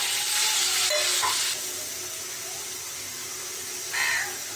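Water poured into a hot kadai of fried potatoes and spices, hissing and sizzling as it hits the pan: the water for the curry's gravy going in. The pour ends about a second in with two sharp knocks, leaving a quieter steady hiss from the pan.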